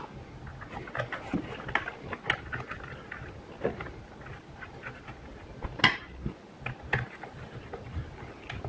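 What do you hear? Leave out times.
Scattered small metallic clicks and clinks as a battery cable's ring terminal and bolt are fitted by hand onto a battery's positive terminal.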